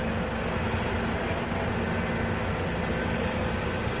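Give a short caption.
Volvo EC300 excavator working, its diesel engine running steadily throughout.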